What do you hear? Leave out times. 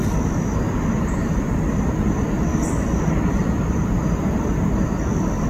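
Insects singing in the woods.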